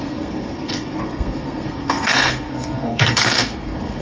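Dishes and cutlery clinking at a meal: three short clatters about a second apart in the second half.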